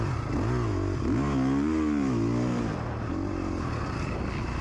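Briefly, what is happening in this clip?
KTM 350 XC-F's single-cylinder four-stroke engine revving up and down as the rider opens and closes the throttle, its pitch climbing and dropping several times.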